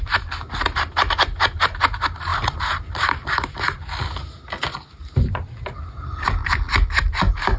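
An ink blending tool brushed in quick, repeated strokes over an ink pad and the edges of a paper photo print: a fast run of scratchy rubbing strokes, about four to five a second, with a short lull around five seconds in.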